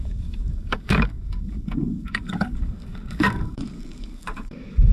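Scattered light clicks and knocks of objects being handled, a few irregular strikes, with a duller low thump near the end.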